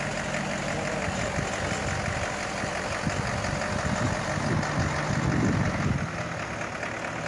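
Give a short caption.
Crane's heavy engine running steadily while it lowers a large water pipe on slings.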